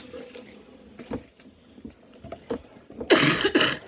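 A person coughing in a short burst about three seconds in, after a few faint clicks and rustles.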